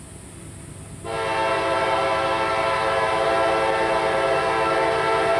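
Horn of a CSX GE C40-8W freight locomotive blowing one long, loud chord that starts suddenly about half a second in and holds steady, over the low rumble of the approaching train.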